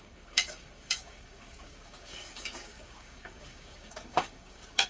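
A metal spoon clinking against a stainless-steel bowl as rice is mixed and scooped. There are two sharp taps in the first second or so, then a quick cluster of four near the end.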